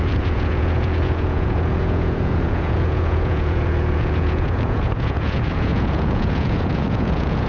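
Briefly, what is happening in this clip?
Racing go-kart engine running hard, its note rising and falling as the throttle opens and lifts through the corners, with heavy wind noise on the microphone.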